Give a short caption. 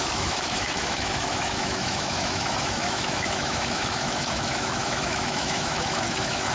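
A motor runs with a steady hum while water trickles and splashes at a shrimp-pond harvest.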